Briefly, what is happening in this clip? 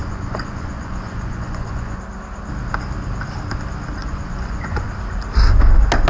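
Insects chirping steadily in the background, with a few small clicks.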